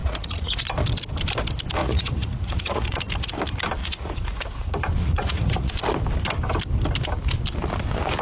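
Ratchet strap being tightened: the metal ratchet handle is worked back and forth, its pawl clicking in quick irregular runs.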